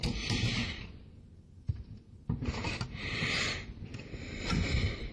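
A hand tugging at a sound card seated in a computer's expansion slot: soft rubbing and scraping of fingers and board against the metal case, with a few light clicks. The card is not coming out of the slot.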